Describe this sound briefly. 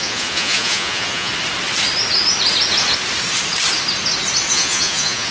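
Fern fronds rustling, with frequent sharp snaps and taps, as they are laid over the roof of a bamboo shelter.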